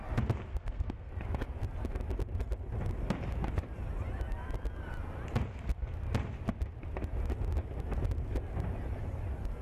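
Aerial fireworks shells bursting overhead: a long irregular string of sharp bangs and crackling pops, several close together at times.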